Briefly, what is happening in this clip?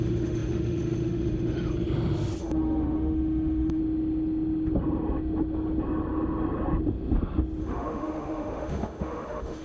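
Mazak Integrex mill-turn CNC machine running a drilling cycle, with its spindle turning and coolant spraying. A steady hum runs throughout.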